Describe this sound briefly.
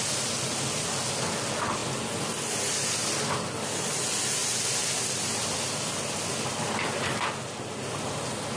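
Philips PowerPro Compact FC9331/09 900-watt canister vacuum cleaner switched on and running steadily at suction, its nozzle drawn back and forth over a carpet to pick up scattered rice. The steady rush swells and dips with the strokes.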